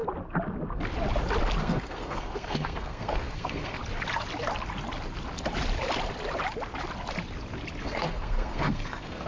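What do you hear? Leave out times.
Sea kayak paddle strokes splashing in the water, with water washing along the hull.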